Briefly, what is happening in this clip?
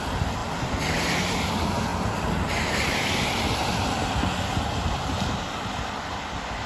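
Wind buffeting the microphone over the hiss of car tyres driving through floodwater on a road, with runoff water rushing along the roadside.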